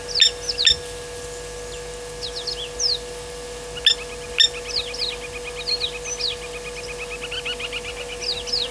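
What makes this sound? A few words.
lapwing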